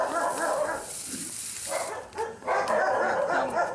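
A small animal held in the hand calling in a fast run of short yelping cries, several a second. The cries break off for about a second and a half partway through while a hiss is heard, then start again.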